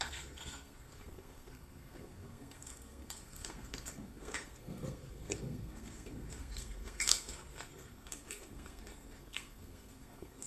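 People chewing food, with scattered light clicks of cutlery against a plate; the sharpest click comes about seven seconds in.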